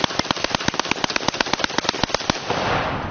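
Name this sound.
gunfire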